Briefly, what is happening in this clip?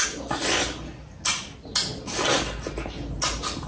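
Close-miked bites and chewing of juicy watermelon: irregular sharp, crisp clicks and wet chewing sounds, several in a row.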